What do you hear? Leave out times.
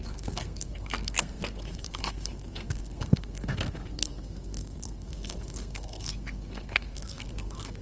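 Close-miked mouth sounds of chewing a burrito bowl, with the crisp crunch of tortilla chips being bitten.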